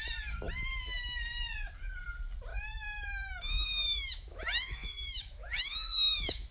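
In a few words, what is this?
cat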